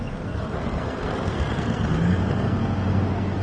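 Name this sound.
4WD engine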